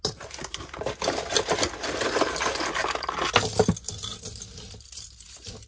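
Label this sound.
jewelry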